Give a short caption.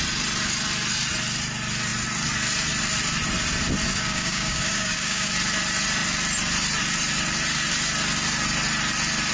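Yağmur YET 300 walking tractor's engine running steadily under load as it tills soil, growing gradually louder as it comes closer.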